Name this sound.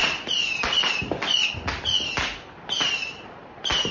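firework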